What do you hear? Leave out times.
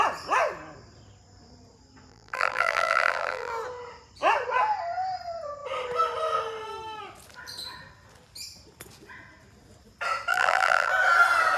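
Aseel roosters crowing, one long crow after another with short gaps between them, about eight crows in all.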